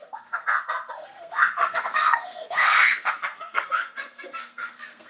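Children laughing, loudest about three seconds in, cutting off abruptly a little over five seconds in.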